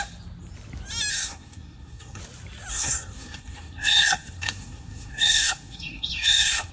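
A deer fawn bleating: six short, high calls that rise and fall in pitch, about one to one and a half seconds apart. It is a fawn calling for its mother.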